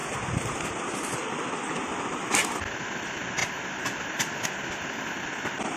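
Dry wooden sticks cracking and snapping as they are broken and handled: a string of sharp cracks, the loudest about two and a half seconds in and several smaller ones near the end, over the steady rush of a flowing river.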